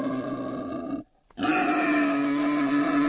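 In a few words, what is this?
wild boar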